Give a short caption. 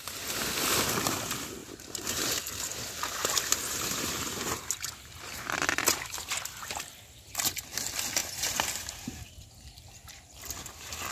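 Hands working in wet mud and shallow water among water hyacinth: squelching and sloshing, with leaves and stems rustling and snapping in irregular bursts.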